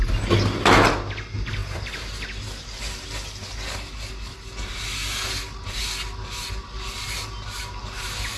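Paper towel wiping cooking oil around a nonstick frying pan, a soft rubbing swish in short strokes. A single sharp knock comes about a second in.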